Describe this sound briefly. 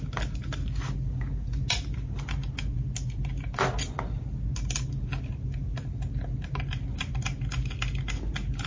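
Plastic fan-motor housing and small hand tools being handled: irregular light clicks and taps, with a few sharper knocks spread through, over a faint steady low hum.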